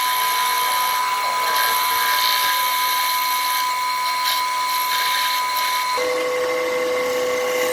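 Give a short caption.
Metal lathe running under cut, turning down a spinning metal bar, with a steady machine hum.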